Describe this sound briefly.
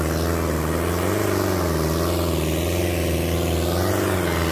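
Sonalika 750 tractor's diesel engine running hard under load, pulling a double harrow. It stays loud and steady.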